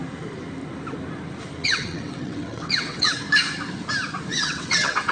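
A run of short, high-pitched animal calls, each falling steeply in pitch. They start about one and a half seconds in and come faster toward the end, about three a second.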